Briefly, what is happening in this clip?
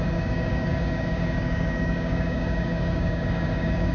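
Helicopter in flight, heard from inside the cabin: a steady low rumble of engine and rotors with a constant turbine whine made of several high tones.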